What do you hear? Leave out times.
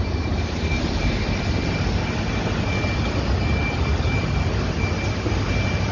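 Steady low rumble of city street traffic, with a faint high-pitched whine coming and going.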